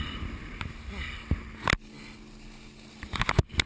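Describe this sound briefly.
Wind and water rushing past a tow-handle action camera as a water skier is pulled behind a boat.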